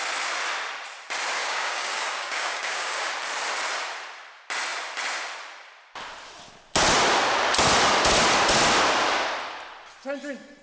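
Blank-firing assault rifles shooting in single shots and short bursts inside a large warehouse hall, each shot trailing a long echo. The fire is most rapid and loudest from about seven and a half to nine and a half seconds in, then stops.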